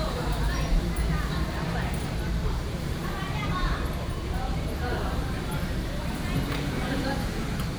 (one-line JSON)
{"title": "東勇黃昏市場, Bade Dist., Taoyuan City - dusk market", "date": "2017-08-01 17:58:00", "description": "dusk market, Cicada sound, Traffic sound", "latitude": "24.96", "longitude": "121.31", "altitude": "118", "timezone": "Asia/Taipei"}